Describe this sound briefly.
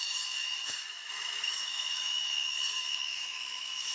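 Handheld electric circular saw ripping along the sides of a wooden block to cut tenons. It runs with a high whine whose pitch sags as the blade loads up in the cut and climbs back as it frees.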